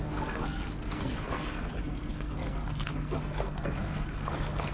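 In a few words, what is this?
kayak paddle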